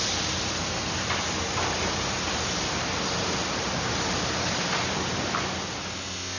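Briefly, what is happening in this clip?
Automatic car wash spraying foam soap and water onto a car's rear: a loud, steady hiss of spray hitting the body, with a low steady hum underneath.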